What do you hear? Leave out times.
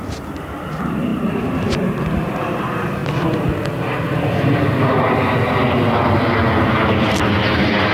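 A jet fighter flying over.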